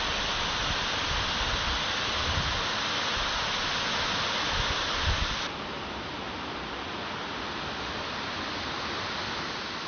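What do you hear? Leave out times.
Cascata del Salto waterfall: a steady rush of falling water.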